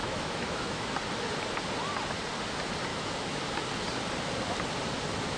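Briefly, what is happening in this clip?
Steady rushing noise of ocean surf breaking on the beach, broken by three brief dropouts where the footage is cut.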